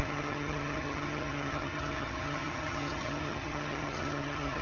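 Zopf ZB 70/2 M section bending rolls running, their drive turning the rolls as a steel tube is bent into a curve: a steady hum with one constant tone over a low rumble.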